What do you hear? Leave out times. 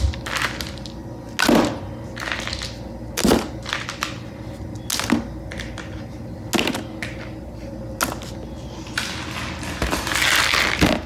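Hard plastic toy animals clacking and knocking against each other as hands rummage through a box of them: irregular sharp knocks.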